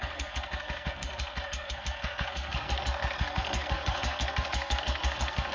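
Fowler PA 1.5 hp single-cylinder petrol stationary engine running steadily with a quick, even exhaust beat through its silencer.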